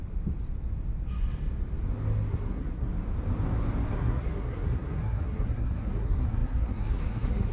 Sec., Zhongyang N. Rd., Beitou Dist. - trains through
MRT trains through, Sony PCM D50 + Soundman OKM II
Taipei City, Taiwan, 8 October 2013